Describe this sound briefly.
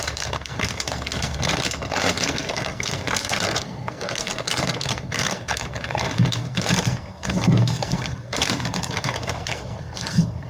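Plastic packaging bags crinkling and rustling as parts are unwrapped and handled in a cardboard box, with irregular clicks and a few soft knocks.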